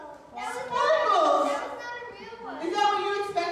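Several children's voices exclaiming and chattering over one another, high-pitched, rising to a peak about a second in and again near the end.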